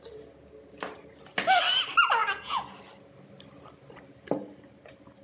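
A burst of laughter lasting about a second, followed by a single knock of a fork against a plate and a short breathy sound near the end, over a faint steady hum.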